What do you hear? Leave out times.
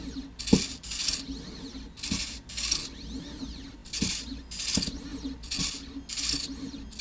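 midTbot pen plotter drawing.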